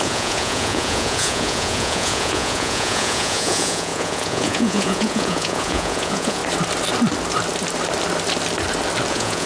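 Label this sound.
rain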